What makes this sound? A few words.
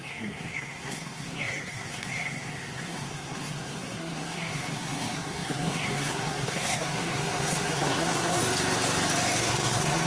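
animal call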